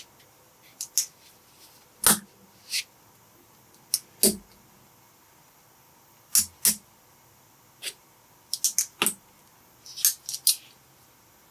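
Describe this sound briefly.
Small plastic building bricks clicking and snapping together as pieces are pressed on by hand: about twenty sharp, separate clicks at irregular intervals.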